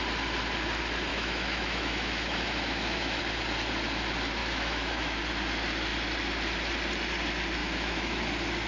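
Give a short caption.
Inland motor cargo ship on a canal, its diesel engine giving a steady low drone as it passes and draws away, under a steady rushing noise.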